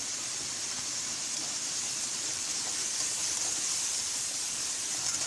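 Chicken and tomato masala sizzling steadily in hot oil in an aluminium kadai as red chilli powder is stirred in.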